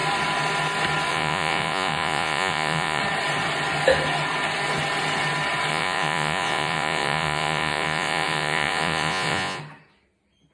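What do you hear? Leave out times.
Thermomix food processor running at speed six, blending cooked cauliflower and milk into a sauce.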